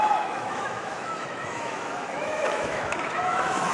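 Ice hockey arena ambience during live play: a crowd murmuring, with scattered distant voices and shouts and faint scraping and clacking from the ice.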